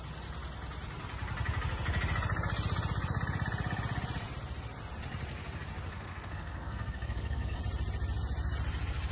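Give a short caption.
Roadside traffic noise.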